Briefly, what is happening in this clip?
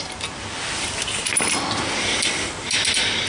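Steel sprockets and spacers of an 11-speed 11-32 road cassette clinking and jangling as they are worked off a bicycle freehub by hand, in irregular clusters of sharp metallic clicks and rattles.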